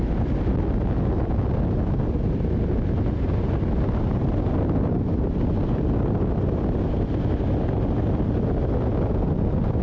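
Heavy, steady wind buffeting on the microphone over the rush of a bass boat running fast across the water, with no clear engine tone standing out.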